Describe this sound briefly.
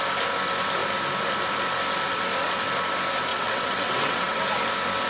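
Wood lathe running steadily with a spindle turning between centres: an even motor hum with a constant high whine.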